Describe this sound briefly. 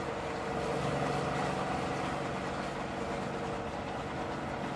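Peterbilt semi trucks' diesel engines running at highway speed alongside, over tyre and wind roar.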